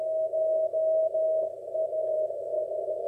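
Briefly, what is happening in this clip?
Weak Morse code (CW) beacon keyed on and off just above a band of receiver hiss, heard through an Icom IC-7300 transceiver's 450 Hz CW filter.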